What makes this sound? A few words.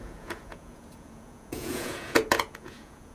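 kinetic sand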